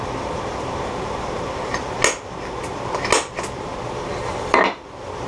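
Three sharp knocks and clinks about a second apart as an awl and a small oak blank are handled on a metal lathe bed, over a steady hum.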